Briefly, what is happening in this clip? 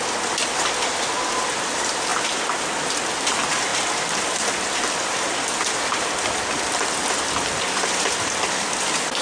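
Heavy falling snow pattering on surfaces: a steady hiss dotted with many small scattered ticks.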